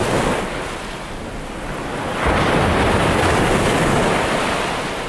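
Ocean waves: a wash of surf that swells fairly suddenly about two seconds in, then slowly ebbs.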